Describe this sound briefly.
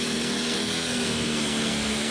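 Pro Stock pulling tractor's John Deere diesel engine running flat out at high, steady revs under load through a pull, with a high whistle above the engine note.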